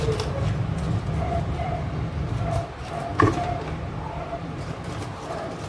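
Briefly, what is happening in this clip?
Folded paper of an origami model rustling and clicking as it is flexed between the hands.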